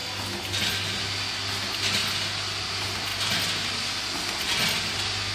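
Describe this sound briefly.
Screw-counting packaging machine running: its vibratory bowl feeders hum steadily while screws rattle along the bowl tracks.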